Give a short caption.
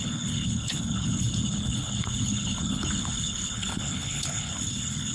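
Night insects calling in steady, unbroken high-pitched trills, with a few short sharp clicks now and then.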